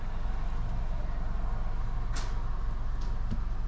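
Idling car engine heard from inside the cabin: a steady low rumble, with one sharp click about two and a half seconds in.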